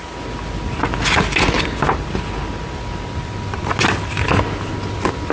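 Pages of a glossy CD booklet being turned by hand, with faint, scattered paper rustles and soft taps, then the card and plastic album packaging being handled.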